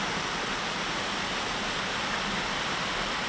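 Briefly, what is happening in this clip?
Small stream cascade rushing steadily over rock ledges into a pool, an even, unbroken sound of falling water.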